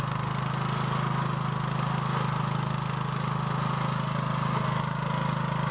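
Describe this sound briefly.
Hydrostatic-drive lawn tractor engine running steadily under load as the tractor drives through snow.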